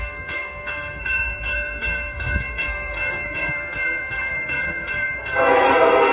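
Grade-crossing warning bell ringing about two and a half strikes a second over a low rumble. About five and a half seconds in, the horn of the approaching Union Pacific SD70ACe lead locomotive starts sounding, steady and louder than the bell.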